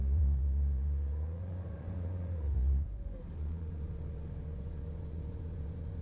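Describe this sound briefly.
Bobcat skid steer's diesel engine idling steadily.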